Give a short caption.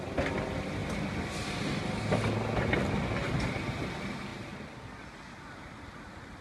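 Streetcar passing close by, its wheels rumbling on the rails with several sharp clicks and knocks.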